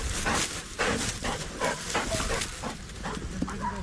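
Hunting dog panting, rhythmic and fairly fast, about four breaths a second.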